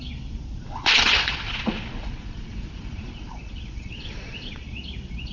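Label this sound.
whip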